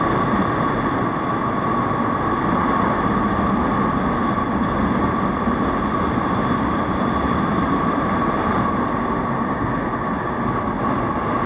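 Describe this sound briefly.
Aprilia SR 150 scooter riding at cruising speed on a highway: a steady drone of engine, wind and road noise with a constant high hum.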